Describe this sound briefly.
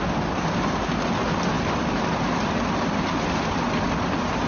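Heavy rain pouring steadily, a dense, even hiss of rain falling on pavement and parked cars.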